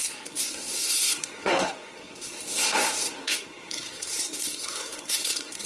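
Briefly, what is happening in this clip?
Clear plastic bag crinkling and rustling under the hands as a grape leaf is spread flat on it. A few light knocks come through.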